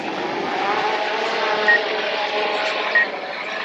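DJI Air 2S quadcopter lifting off, its propellers a steady multi-tone buzzing whine that rises slightly in pitch in the first second or so and then holds as it climbs to a hover. Two short high beeps sound partway through.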